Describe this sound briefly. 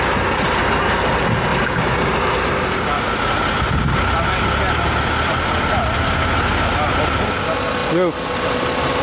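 Steady idling engine noise of emergency vehicles and equipment, with people talking.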